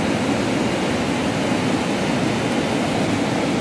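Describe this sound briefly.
Steady rushing roar of a fast mountain river running over rocks and rapids.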